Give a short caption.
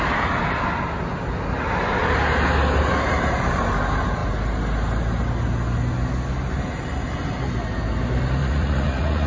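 Road traffic: several vehicles passing one after another, their tyre noise swelling and fading.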